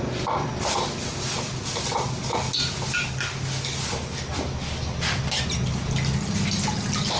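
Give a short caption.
Cooking oil heating in a wok over a gas flame, crackling with irregular sharp pops and ticks, a few louder clusters of them.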